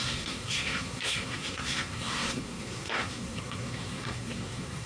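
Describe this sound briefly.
Hands pressing and stretching pizza dough on a floured counter surface: soft, irregular rubbing and rustling strokes.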